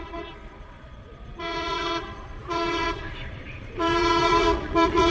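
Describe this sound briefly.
WDM-3D diesel-electric locomotive's horn sounding in a series of blasts as the express runs through the station at speed.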